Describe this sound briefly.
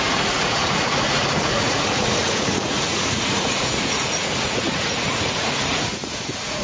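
Swedish SJ E2 class 2-8-0 steam locomotive rolling slowly past with its coaches, steam hissing steadily from around its cylinders, with wheels running on the rails.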